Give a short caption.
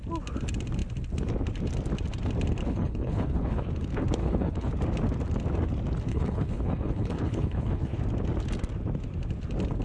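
Mountain bike riding down a dirt singletrack: steady rumble of wind on the microphone with a continuous clatter of the bike and its tyres over the rough ground.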